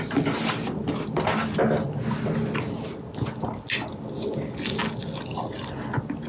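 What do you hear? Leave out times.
A person biting and chewing chicken wings close to the microphone: faint chewing with many short, sharp mouth clicks and smacks scattered throughout.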